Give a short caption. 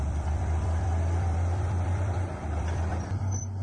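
Diesel engine of heavy earthmoving machinery running loudly.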